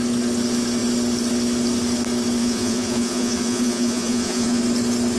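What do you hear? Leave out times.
Reef aquarium equipment running.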